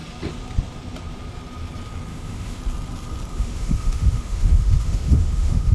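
Duck heads sizzling on a barbecue grill, under wind buffeting the microphone in low rumbling gusts that grow stronger in the second half.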